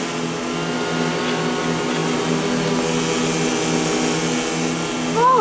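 Hedge trimmer motor running with a steady hum. A brief voice cries out near the end.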